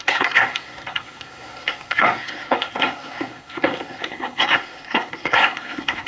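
Hard plastic parts of a Vax ONEPWR Edge vacuum floor head being handled: irregular clicks, knocks and rubbing, with one sharp click a little under two and a half seconds in.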